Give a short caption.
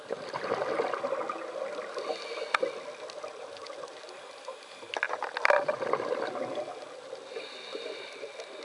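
Scuba regulator breathing heard underwater.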